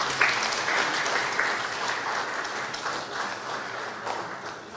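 Audience applauding, swelling about half a second in and slowly fading toward the end.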